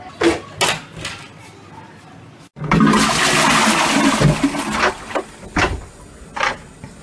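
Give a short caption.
Toilet flushed by its wall-mounted push-button plate.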